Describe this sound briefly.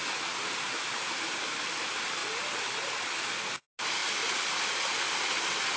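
Steady rush of falling water, like a waterfall.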